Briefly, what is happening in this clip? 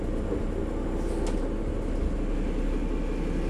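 Cummins ISL inline-six diesel engine of a New Flyer D40LF transit bus, heard from inside the cabin while the bus drives.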